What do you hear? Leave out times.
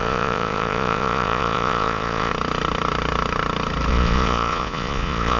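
Go-kart engine running hard close to the microphone.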